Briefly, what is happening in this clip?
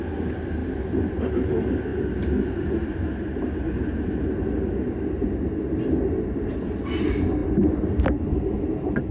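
JR East E233-series electric commuter train running on the Chuo Rapid Line, heard from the driver's cab.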